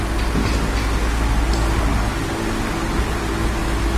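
Steady low electrical hum with faint hiss and a few weak clicks: the background noise of a home voice recording in a pause between words.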